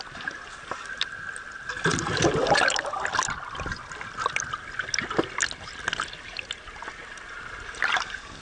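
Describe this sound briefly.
Yellowtail kingfish splashing and slapping at the water surface of a culture tank in a feeding frenzy.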